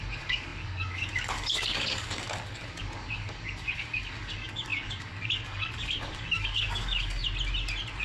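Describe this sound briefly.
A flock of birds chirping densely and without a break, over a steady low hum, with three louder brief sounds.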